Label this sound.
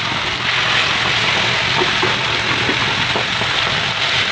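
frying fish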